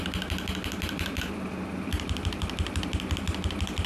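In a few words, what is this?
mechanical keyboard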